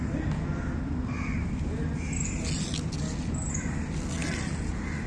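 A few faint, short bird calls, crow-like caws, over steady outdoor background noise.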